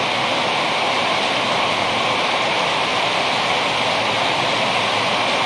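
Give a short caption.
Heavy rain pouring down in a thunderstorm, a steady, even hiss.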